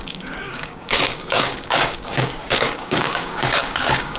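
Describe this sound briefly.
Wire whisk beating mashed potatoes in a stainless steel bowl, the wires clicking and scraping against the metal.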